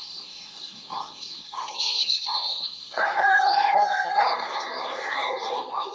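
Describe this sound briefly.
A dense, continuous chorus of many chicks peeping at a high pitch. A few lower calls rise above it.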